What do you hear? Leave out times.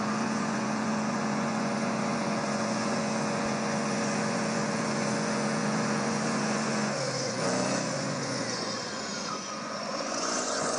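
Bulldozer's diesel engine running steadily.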